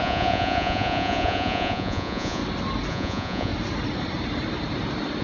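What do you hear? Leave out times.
MTR East Rail line R-Train electric multiple unit pulling into a station platform and slowing, its wheels rumbling on the track.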